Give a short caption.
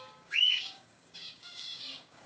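Small caged birds squawking and flapping their wings in repeated short bursts.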